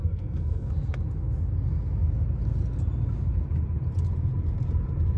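Steady low rumble of a moving bus, engine and road noise heard from inside the cabin.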